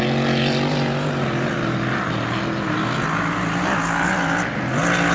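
Grand Prix hydroplane race boats running flat out, their engines a loud, steady drone heard across open water, the pitch wavering slightly as they hold speed.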